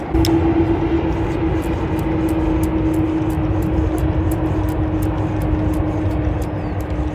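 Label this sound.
motor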